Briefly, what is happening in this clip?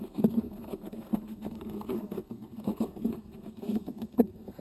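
Close handling noise from hands working a kite bar's lines and rubber-sleeved safety release on a tabletop: scattered small clicks, taps and rustles, at no steady rhythm.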